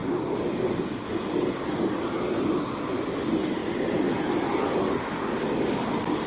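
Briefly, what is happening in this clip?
Steady rushing wind noise on the microphone of a bicycle being ridden, mixed with traffic noise from the road alongside.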